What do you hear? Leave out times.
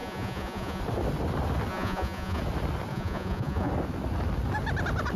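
Strong wind buffeting the microphone over surf breaking and washing up the beach.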